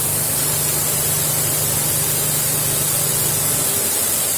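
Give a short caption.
Steady loud hiss of a compressed-air blast on a CNC milling machine, blowing through the nozzles onto the cutter as it mills a steel vise jaw.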